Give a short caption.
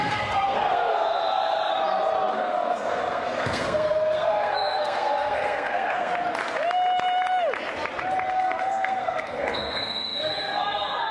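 Volleyball rally in a gymnasium: players shouting and calling to each other over crowd voices, with sharp hits and bounces of the ball.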